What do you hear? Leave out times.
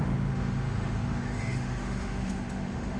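A steady low droning hum.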